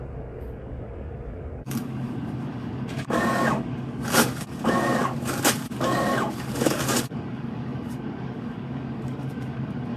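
Automatic touchless paper towel dispenser's motor whirring three times in short bursts as it feeds out towels, with sharp paper rustles between the bursts.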